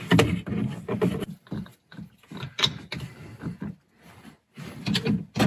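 Seat-belt anchor hardware being handled and fitted to the upper mount on the B-pillar: a few irregular clicks and knocks of metal against the plastic trim, with rustling, and a cluster of knocks near the end.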